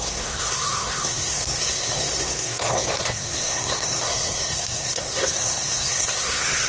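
Sliced onions and crushed coriander seed sizzling in oil in a frying pan, stirred with a spatula that scrapes and knocks against the pan a few times.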